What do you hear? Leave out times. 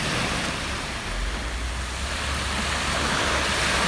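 Small sea waves breaking and washing up a pebble beach.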